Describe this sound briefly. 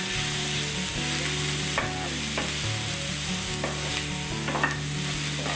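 Onions and powdered spices sizzling in a frying pan as a spatula stirs and scrapes them around the ceramic-coated pan.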